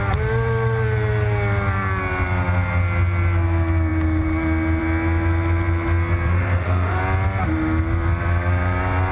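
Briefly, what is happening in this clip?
Motorcycle engine at racing speed, heard from an onboard camera: the revs climb and fall continuously, with several sudden drops in pitch at gear changes.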